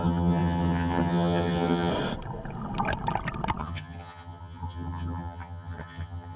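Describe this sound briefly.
Scuba diver breathing through an Atomic regulator underwater.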